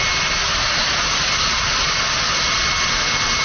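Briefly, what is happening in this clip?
Steady hiss of steam escaping around the cylinders and running gear of a standing steam locomotive, NSWGR D59-class 2-8-2 No. 5917.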